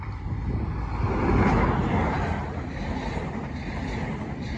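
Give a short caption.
Network Rail New Measurement Train, an HST with Class 43 diesel power cars, passing close at speed.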